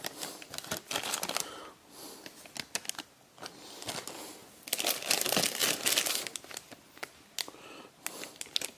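Clear plastic parts bags crinkling as bagged plastic model-kit sprues are handled, in irregular bursts, loudest in a stretch a little past the middle.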